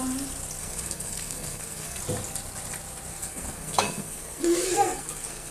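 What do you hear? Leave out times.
Chopped onions and green chillies sizzling in oil in a kadhai.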